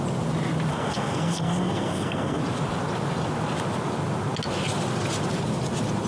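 Light scattered clicks and metallic taps as new glow plugs are handled and threaded by hand into a diesel engine's cylinder head, over a low steady hiss. A sharper click comes a little before four and a half seconds in.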